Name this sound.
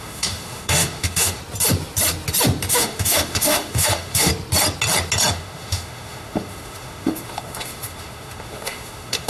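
hoof rasp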